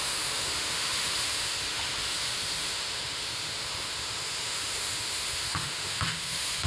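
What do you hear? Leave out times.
Steady rain making a constant hiss.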